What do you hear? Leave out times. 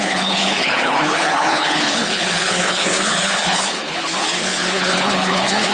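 Youth motocross bikes racing on a dirt track, their engines revving up and down again and again as the riders throttle through corners and over jumps.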